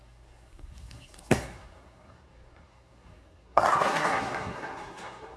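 A ten-pin bowling ball released onto the lane with a sharp thud. A little over two seconds later it hits the pins with a loud crash, and the clatter dies away over about two seconds.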